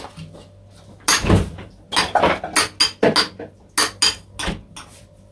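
Metal spoon knocking and scraping against a ceramic bowl as crab salad is stirred with mayonnaise. It starts about one and a half seconds in with a louder knock, then goes on as a run of sharp clinks, several a second.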